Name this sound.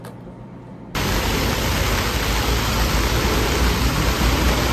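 rain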